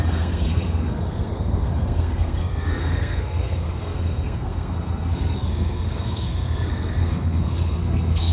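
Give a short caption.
Outdoor ambience.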